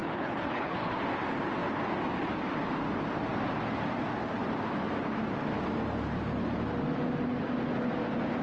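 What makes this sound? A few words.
traffic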